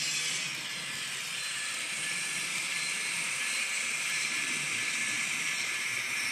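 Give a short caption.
Model diesel locomotive in CSX paint running along layout track with a short freight train.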